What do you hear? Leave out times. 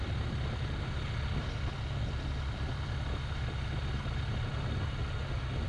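Motorcycle on the move: a steady engine note under a loud, even low rumble of wind on the microphone.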